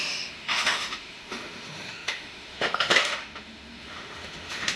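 Aluminium engine parts, a two-stroke motorcycle piston and cylinder block, clinking and knocking as they are handled and set down on a concrete floor: several separate metallic knocks, the loudest about three seconds in.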